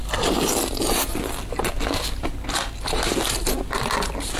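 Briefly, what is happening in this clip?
Crisp pan-fried vegetable-filled pastry crunching as it is bitten and chewed.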